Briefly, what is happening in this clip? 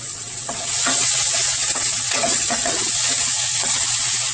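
Garlic, tomatoes and ground pork sizzling in hot oil in a stainless steel sauté pan while being stirred with a wooden spoon, with a few sharp taps of the spoon against the pan.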